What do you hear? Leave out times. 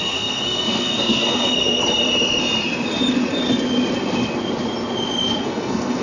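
Double-deck Vivalto regional train rolling slowly past along the platform, its rumble growing louder.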